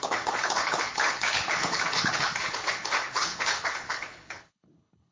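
Audience applauding with dense, uneven clapping that dies away about four seconds in. The sound then cuts out abruptly to silence.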